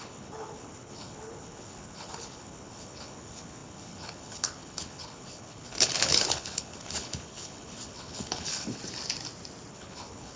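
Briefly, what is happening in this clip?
Scattered faint clicks and taps from latex-gloved hands and a paintbrush handling a small painted elephant figurine.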